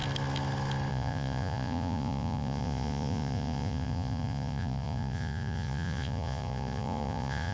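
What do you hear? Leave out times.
Stock Aprilia Tuono V4's V4 engine pulling hard on track.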